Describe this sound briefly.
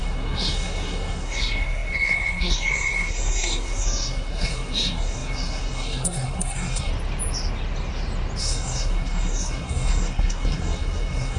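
Small birds chirping over and over against outdoor background noise.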